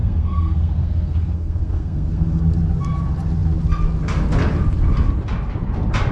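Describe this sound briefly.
Heavy-duty pickup truck engine idling steadily with a low hum.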